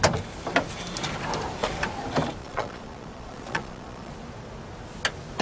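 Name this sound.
car hood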